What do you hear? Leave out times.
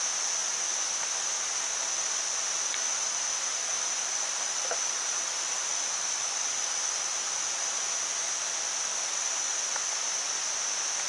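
Meat and onion sizzling on a hot stone slab over a wood fire: a steady, even hiss.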